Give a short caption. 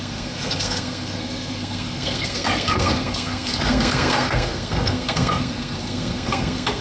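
Water running or splashing over a steady low hum, with scattered knocks and clatters like dishes being handled.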